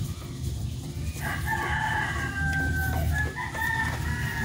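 A rooster crowing: one long, drawn-out crow starting about one and a half seconds in.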